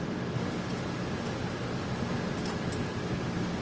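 Steady rushing machinery noise with a low hum underneath, with a few faint light clicks as the generator's bolted access panel is handled and taken off.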